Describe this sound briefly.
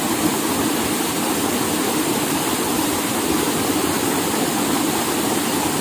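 Steady rushing of running water, like a stream or small waterfall.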